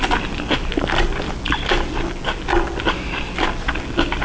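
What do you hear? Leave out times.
Close-miked eating sounds: irregular crisp crunches and clicks from chewing salad greens, mixed with a wooden fork tossing the salad in a plastic bowl.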